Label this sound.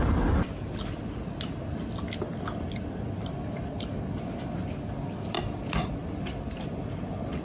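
ambience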